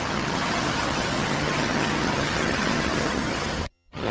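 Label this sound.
street ambience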